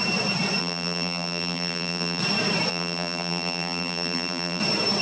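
Steady high-pitched drone of cicadas, holding one unchanging pitch with a fainter higher overtone, over a rough hiss.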